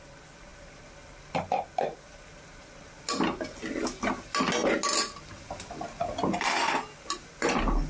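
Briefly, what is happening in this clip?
Cooking in a pressure cooker pot.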